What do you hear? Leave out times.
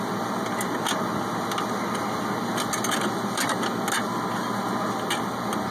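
Automatic record changer on an RCA Victor stereo record player cycling before play.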